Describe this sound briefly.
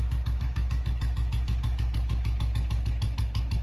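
Royal Enfield Bullet 350's single-cylinder four-stroke engine idling loudly, with a steady, even thump.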